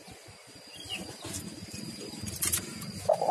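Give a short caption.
Spotted dove cooing.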